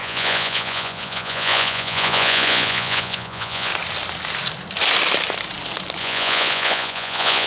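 Footsteps crunching and rustling through thick dry leaf litter, in uneven surges as each step lands.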